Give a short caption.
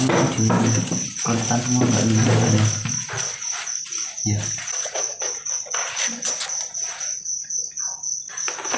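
Crickets chirping steadily, with a knife cutting and hands working a split jackfruit on a concrete floor. Two sharp knocks stand out.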